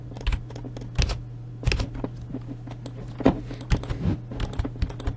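Irregular clicks of a computer keyboard and mouse being worked, over a faint steady low hum.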